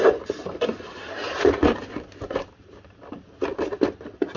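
Carded Hot Wheels blister packs being flipped through and shuffled inside a cardboard box: rustling of card and plastic with scattered clicks and taps, the loudest about one and a half seconds in and a quick run of clicks near the end.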